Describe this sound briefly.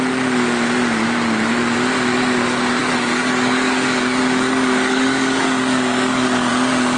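Diesel garden tractor engine running hard under load as it pulls a weight-transfer sled.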